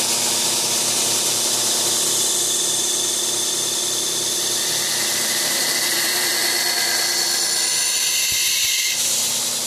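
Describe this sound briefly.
Belt grinder running.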